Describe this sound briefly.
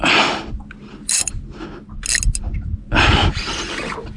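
A man breathing hard, with several loud exhales, while straining against a big fish on a rod and reel.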